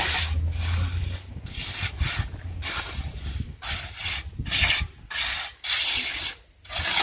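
Rough scraping strokes repeated at an uneven pace, about one and a half to two a second.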